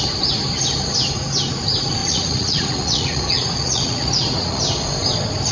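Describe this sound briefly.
Steady high-pitched insect drone, with many short, high, falling bird chirps scattered through it in irregular runs.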